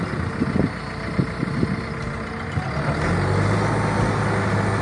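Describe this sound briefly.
Diesel engine of a wheel loader running under hydraulic load as its silage block cutter shears and lifts a block from a silage clamp.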